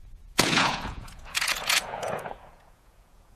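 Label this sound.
rifle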